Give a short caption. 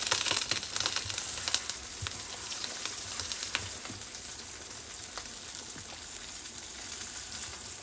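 Fish frying in hot oil in a pan, sizzling steadily, beside a pot of dal at a boil.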